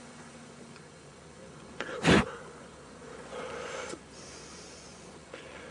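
A single loud, short sneeze close to the microphone about two seconds in, with a softer noise about a second after it, over faint background hiss.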